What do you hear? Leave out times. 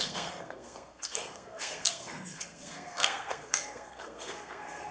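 Eating by hand.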